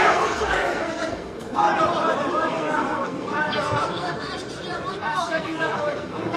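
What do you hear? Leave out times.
Several voices shouting and talking over one another in a large hall, a chatter of spectators or cornermen calling out during ground fighting.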